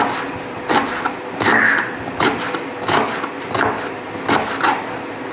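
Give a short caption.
Kitchen knife chopping a ridge gourd into small pieces on a plastic cutting board.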